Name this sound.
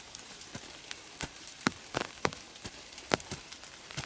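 taps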